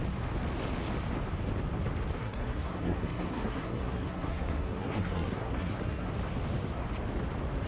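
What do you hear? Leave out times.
Strong wind buffeting the microphone: a loud, steady rumbling roar with brief surges.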